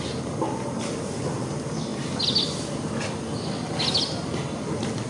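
Steady outdoor background noise with two short high chirps about a second and a half apart.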